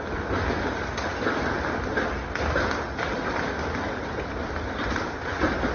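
Heavy hail mixed with rain pelting hard pavement: a dense, steady clatter with many sharper individual hailstone impacts scattered through it.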